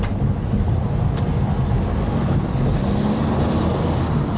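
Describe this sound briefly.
Car driving steadily along a lane: a continuous low engine and tyre rumble with some wind noise.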